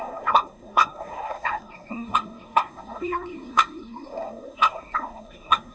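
Domestic turkey toms gobbling over and over, short sharp calls coming every half second to a second, the loudest near the start.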